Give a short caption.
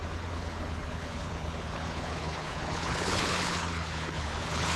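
Four-wheel drive's engine running steadily under a loud rush and splash of water, as in a creek crossing.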